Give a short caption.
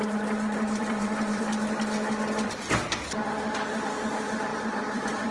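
Chain link fence weaving machine running.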